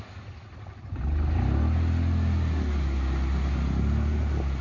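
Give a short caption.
Yamaha Kodiak 700 ATV's single-cylinder engine revved hard in several long bursts, dropping back between them, as the wheels spin while it sits stuck in deep mud.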